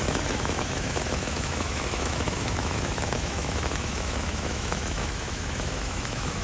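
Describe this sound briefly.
Heavy rain falling steadily, an even downpour with no let-up.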